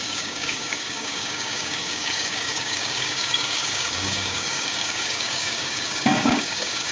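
Ginger-garlic paste sizzling in hot oil in a pan, a steady hiss.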